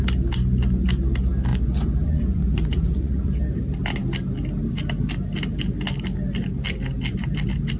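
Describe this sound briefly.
Small metal parts clicking and rattling as the front suspension of a tiny all-metal RC car chassis is handled and pressed in the hands, over a low steady rumble.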